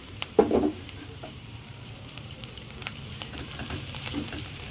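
Chopped spiny gourd and poppy seed paste sizzling in oil in a metal pan, with many small crackles. There is a sharp knock about half a second in. From about three seconds on the sizzling grows louder as a spatula stirs and scrapes the mixture against the pan.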